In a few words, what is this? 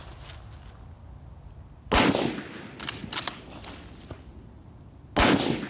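rifle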